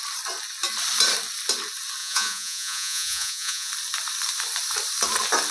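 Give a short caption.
Soaked chickpeas with onion and green chilli frying in mustard oil in a steel kadhai: a steady sizzle, with repeated scrapes and clinks as a perforated steel ladle stirs them against the pan.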